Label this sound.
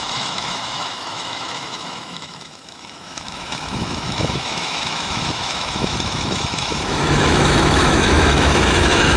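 model train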